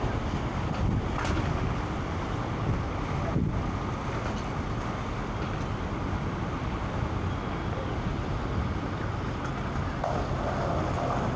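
Steady outdoor background noise, a low rumble like distant traffic and wind, with a few short knocks, the clearest about one and a half and three and a half seconds in.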